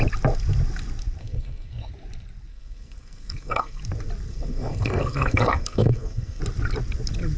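Muffled underwater water sounds from a snorkeler swimming with fins, heard through a submerged action camera: irregular bursts of sloshing and bubbling over a steady low rumble, with a sharp thump about five and a half seconds in.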